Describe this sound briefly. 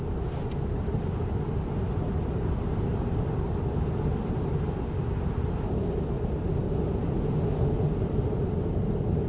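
Steady road and tyre noise inside the cabin of a Tesla electric car cruising at about 70 mph, a low, even rumble with no engine note.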